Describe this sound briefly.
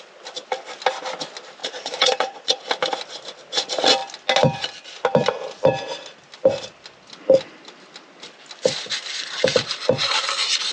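Metal tongs clacking and scraping against a pot and a plate as food is dished up, with irregular clicks and knocks of cookware and stretches of scraping.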